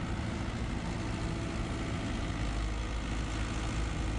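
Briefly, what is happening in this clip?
Komatsu PC75UU mini excavator's diesel engine running steadily while it digs and moves dirt.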